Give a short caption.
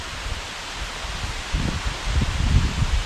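Wind rustling through tall trees, a steady hiss.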